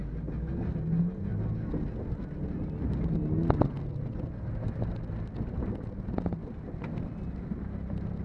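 Engine of an off-road vehicle running as it drives over rough, wet quarry ground, its pitch rising and falling with the throttle, heard from inside the cabin with interior rattles. Sharp knocks from the body about three and a half seconds in and again about six and a half seconds in, as the vehicle jolts over bumps.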